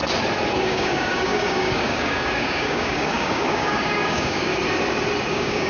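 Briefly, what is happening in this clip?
Steady hum of an underground metro station hall, with a faint murmur of distant voices and a few scattered knocks.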